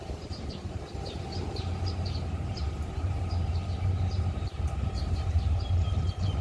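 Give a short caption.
Diesel locomotive of an approaching container freight train.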